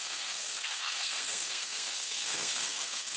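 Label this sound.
air blow gun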